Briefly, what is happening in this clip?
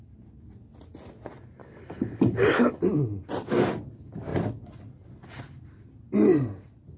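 Rusty cast-iron parts of an old bench vise being handled and refitted.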